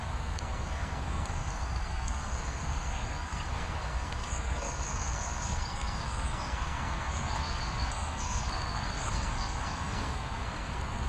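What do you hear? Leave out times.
Steady outdoor wind noise with a low rumble.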